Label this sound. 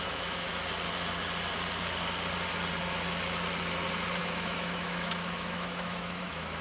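tractor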